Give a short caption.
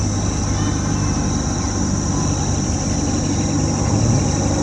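Steady high-pitched insect drone of crickets or cicadas, faint.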